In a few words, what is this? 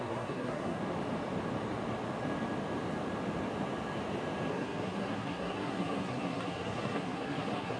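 bullet train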